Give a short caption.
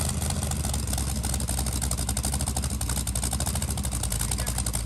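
Freshly built V8 engine running on an engine run stand.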